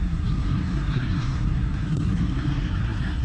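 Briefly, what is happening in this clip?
Open-air football pitch ambience.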